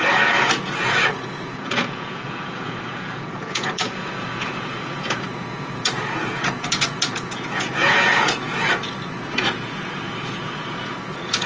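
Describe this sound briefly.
Rimage robotic CD duplicator at work.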